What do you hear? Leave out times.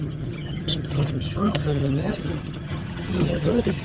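90 hp Yamaha outboard motor idling steadily while the trawl net is hauled in by hand, with a few sharp knocks along the way.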